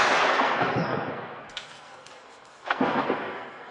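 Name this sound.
explosion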